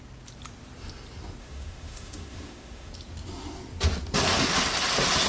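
A few faint clicks as ornaments are handled. Then, about four seconds in, a loud crinkling of packaging starts as ornaments are pulled out of a storage box.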